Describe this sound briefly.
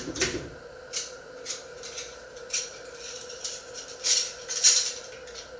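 Kitchen dishes and utensils clattering and knocking in scattered strokes.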